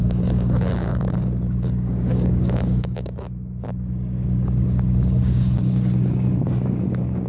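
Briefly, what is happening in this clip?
Engine of a river vehicle ferry running steadily at a constant speed during the crossing: a low, even hum.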